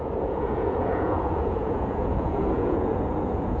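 Kawasaki T-4 jet trainers taking off, their twin turbofan engines at takeoff power in a loud, steady jet roar.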